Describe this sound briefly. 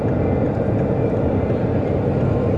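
Steady drone and hiss of a car heard from inside the cabin, with a couple of faint clicks late on.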